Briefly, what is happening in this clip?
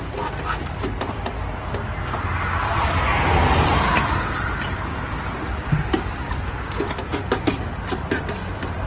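Street traffic.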